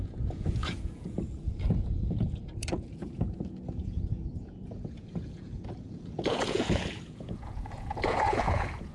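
Knocks, clicks and a low rumble of a kayak and fishing gear being handled on the water, with two longer swishes near the end.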